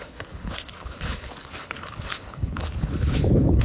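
Footsteps of a person walking at a steady pace on a paved path, with a louder low rumble for about a second near the end.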